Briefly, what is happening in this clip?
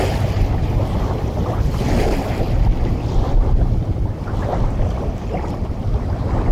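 Waves washing in at the water's edge, swells of noise rising and fading at irregular intervals, over a steady low rumble.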